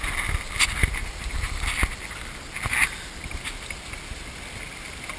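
Water splashing and lapping against a Hobie kayak's hull about once a second, with a couple of light knocks, over low wind rumble on the microphone; the splashing fades in the second half.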